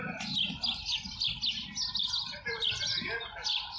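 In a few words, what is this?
bird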